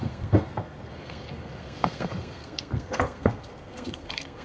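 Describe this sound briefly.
A goat biting and chewing a hard treat taken from a hand, making irregular crunches and clicks.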